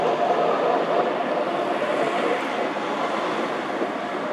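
Wooden carriages of the La Rhune electric rack railway rolling past along the platform, making a steady rumble of wheels on the rails that eases off slightly toward the end.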